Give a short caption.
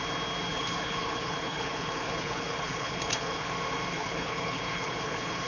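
Fire engine's engine and water pump running steadily while a car fire is being put out: a constant mechanical hum with a few steady whining tones, broken now and then by faint short clicks.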